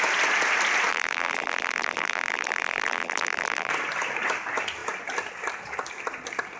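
Audience applause, starting as a dense, loud clapping and thinning into scattered individual claps over the last few seconds.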